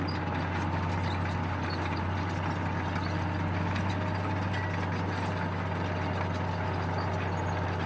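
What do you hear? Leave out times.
Komatsu D85E crawler bulldozer's diesel engine running steadily as the dozer pushes and spreads crushed stone.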